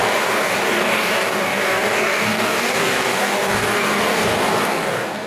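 Multirotor drone's propellers buzzing steadily as it flies down and lands. The sound fades out near the end.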